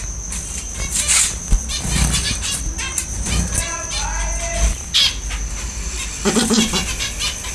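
A few brief rustles and knocks in a wire pigeon cage, the loudest about one and a half seconds in and a short cluster near the end, over a faint steady high whine.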